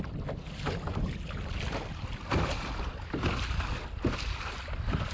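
Choppy waves slapping and splashing against a kayak at sea, with wind buffeting the microphone as a steady low rumble.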